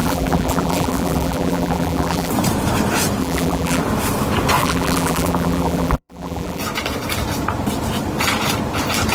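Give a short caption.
Paper being handled: memo pads and envelopes rustling and crinkling.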